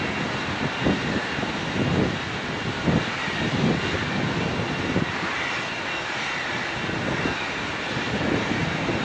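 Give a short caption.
Jet engine noise from a Boeing 777 freighter's twin GE90 turbofans as it moves along the runway: a continuous rushing noise that swells unevenly in the low end.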